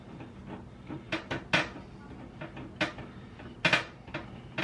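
Sharp metal clicks and clinks from a screwdriver driving the screws that fasten a new bake element to the back wall of a GE oven's cavity. There are about seven irregular clicks, two in quick succession near four seconds in.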